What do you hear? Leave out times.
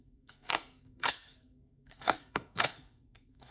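.350 Legend AR-15 rifle being cycled by hand: the charging handle is pulled back and the bolt carrier slams forward.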